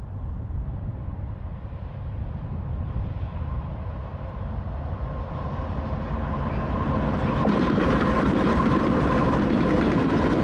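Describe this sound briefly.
BNSF intermodal freight train approaching and going by at speed. The sound grows steadily louder.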